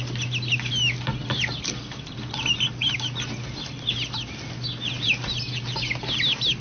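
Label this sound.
chicken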